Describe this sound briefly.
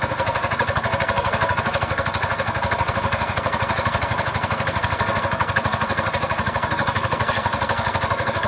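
Small engine of a water pump running steadily with an even, rapid beat, pumping water out of a pond.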